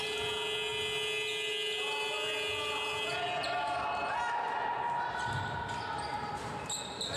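A buzzer sounds one loud, steady tone for about three and a half seconds, then cuts off. A basketball is dribbled on the hardwood court throughout, and voices shout in the hall after the buzzer stops.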